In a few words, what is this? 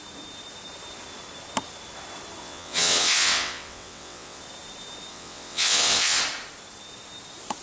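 air gun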